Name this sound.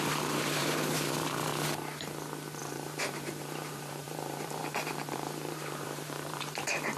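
kitten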